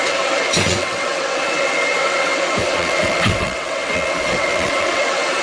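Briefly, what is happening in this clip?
A small motor running steadily with a constant whine.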